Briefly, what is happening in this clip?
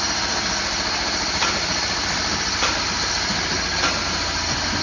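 Rotary coffee capsule filling and sealing machine running.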